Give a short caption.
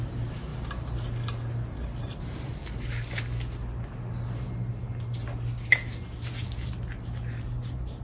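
Light metal clicks and scrapes of a steel pick working in the valve bores of a Ford 4R100 transmission valve body, prying at a stuck piston. The clinks come scattered and irregular over a steady low hum.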